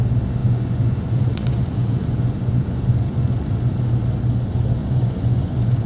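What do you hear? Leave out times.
Speedboat engine running steadily under way, a continuous low drone that holds the same pitch and level throughout.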